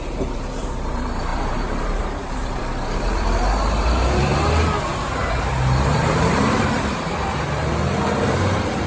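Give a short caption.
Diesel engine of a 2015 HOWO 420 hp tractor unit running.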